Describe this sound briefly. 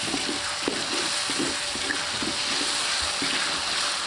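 Chilli spice paste sizzling and bubbling in an aluminium wok just after a little water has been added, with a wooden spatula scraping through it in short strokes.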